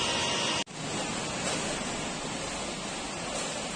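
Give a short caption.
Loud, steady noise of snack-factory production-line machinery and conveyors.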